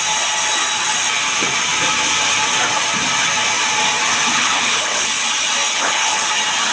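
Sawmill band saw running steadily with a loud high hiss as a sengon log is fed along its table into the blade.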